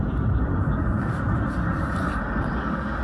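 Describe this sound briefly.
Busy city street ambience: a steady rumble of traffic with passersby talking.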